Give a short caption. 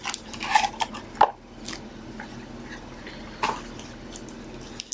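Hands opening a box of basketball trading cards and its packs: cardboard and foil wrapper crinkling and scraping.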